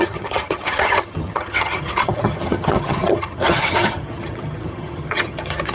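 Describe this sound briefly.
Clear plastic and cardboard retail packaging being handled and opened.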